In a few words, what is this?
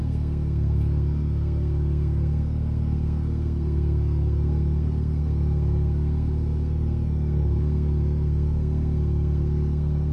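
car exhaust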